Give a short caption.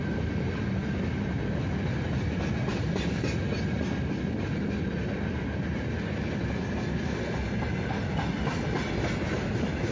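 Long freight train of open gondola wagons rolling past close by: a loud, steady rumble and clatter of steel wheels on the rails.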